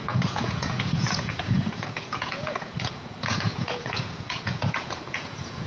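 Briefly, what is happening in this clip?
Many irregular sharp clacks of field hockey sticks striking balls on an artificial turf pitch, over a low, uneven rumble.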